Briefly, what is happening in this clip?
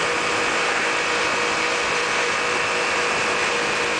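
Kawasaki Ninja 250 parallel-twin engine running while riding.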